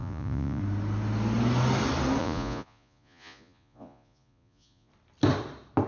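A car engine accelerating, its pitch rising for about three seconds before cutting off suddenly. About five seconds in come two sharp knocks half a second apart.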